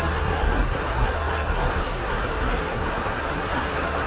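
Steady rush of a flowing stream, with wind buffeting the microphone in a low rumble.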